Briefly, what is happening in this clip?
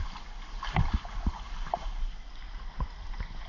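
Water lapping and sloshing around a spearfisherman swimming at the sea surface, with several sharp knocks.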